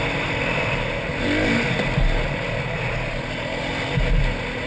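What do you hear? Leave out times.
Dirt bike engine running on a trail ride, its revs rising and falling with the throttle, over a low rumble of wind on the helmet-mounted microphone.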